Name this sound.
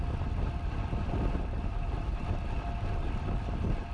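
wind noise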